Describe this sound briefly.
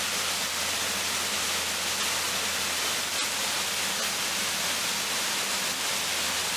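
Steady rush of a waterfall.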